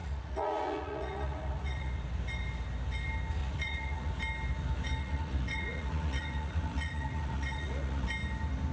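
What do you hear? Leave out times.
Horn of a CSX freight train's diesel locomotive sounding repeated blasts as the train approaches and passes.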